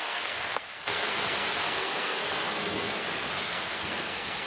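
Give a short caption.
Heavy rain pouring onto paving stones and garden foliage, a dense, steady hiss of falling and splashing drops.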